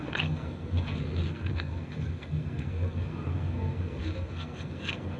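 A sheet of paper being handled and folded by hand, with a few short rustles and light taps over a steady low hum.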